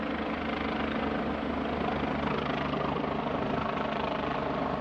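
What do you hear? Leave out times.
A helicopter flying overhead, a loud steady rotor and engine drone.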